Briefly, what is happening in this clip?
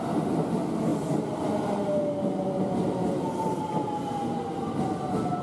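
Electric passenger train pulling into a terminus platform, slowing as it comes in: a steady rumble of wheels on rail, with clicks over rail joints.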